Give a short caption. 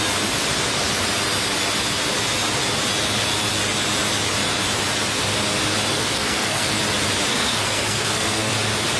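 Milwaukee M18 FUEL 2980-20 cordless 6-inch angle grinder cutting into a rusty steel door frame: a loud, steady grinding hiss. The blade is a little worn out and no longer cutting much.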